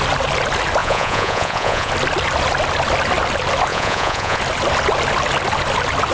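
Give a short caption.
Steady rushing noise like running water, even and unchanging, with a faint low hum beneath it: the masking sound of a subliminal recording.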